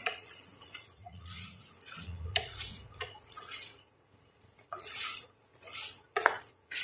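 Wooden spatula stirring and scraping a saucy squid stir-fry around a stainless steel pan: a string of irregular scrapes and light knocks against the metal.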